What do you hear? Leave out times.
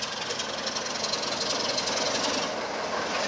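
A heritage diesel locomotive passing under power with a rake of coaches.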